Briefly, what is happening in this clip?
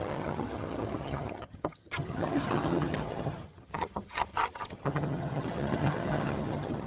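Canoe paddling.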